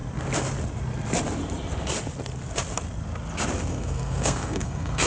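Footsteps crunching on a beach of small pebbles and coarse sand, one step about every three-quarters of a second.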